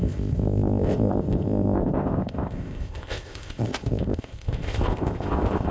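Mountain bike riding fast on a dirt singletrack: tyres rolling over dirt and leaves, with the bike clattering and knocking over bumps and roots, and wind rushing over the camera microphone.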